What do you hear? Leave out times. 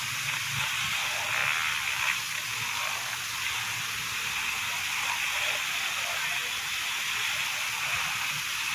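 Dirt bike engines revving unevenly as riders fight up a steep, muddy climb.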